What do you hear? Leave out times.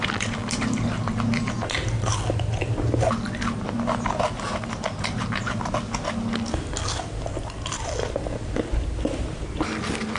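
Someone biting and chewing imarti, the fried sweet soaked in sugar syrup: repeated short crunches and wet mouth sounds.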